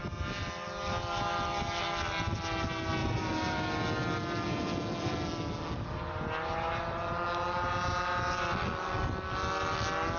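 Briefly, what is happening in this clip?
Single-cylinder two-stroke petrol engines of radio-controlled scale Hurricane and Spitfire models (DLE 20cc and DLE 35cc) flying overhead, the propeller drone swelling and rising and falling in pitch as they make two passes.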